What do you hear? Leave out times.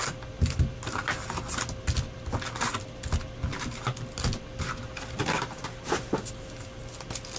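Trading cards being handled and flipped through, with irregular small clicks, slaps and crinkles of cards and pack wrappers, over a faint steady hum.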